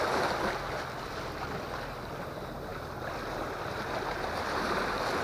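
Sea waves washing against the boulders of a rock breakwater, a steady rushing wash with wind buffeting the microphone.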